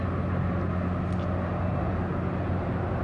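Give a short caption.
Steady low hum of a ship's machinery at the pier, over a rushing outdoor background.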